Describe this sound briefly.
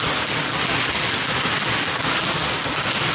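Many basketballs dribbled at once on a hardwood court: a dense, steady patter of overlapping bounces that blurs into a rain-like sound.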